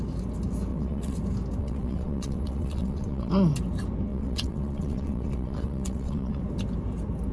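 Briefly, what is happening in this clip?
Close-up chewing and sharp mouth clicks of someone eating fried chicken wings.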